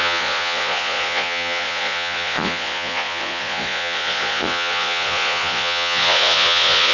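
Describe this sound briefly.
Beans and maize kernels frying in oil in a metal pot, a steady sizzle, with a metal spoon stirring and scraping and clicking irregularly against the pot.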